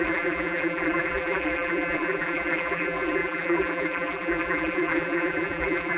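Steady static hiss from an Icom HF transceiver's speaker, receiving single-sideband on the 80-metre band with no station transmitting: open band noise between stations' turns.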